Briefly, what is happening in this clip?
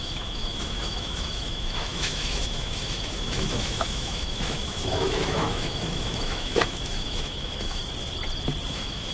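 Steady high-pitched insect trill, like crickets, held throughout with a fainter pulsing call just above it, over open-air ambience and a few faint ticks.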